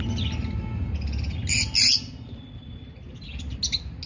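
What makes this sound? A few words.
lovebird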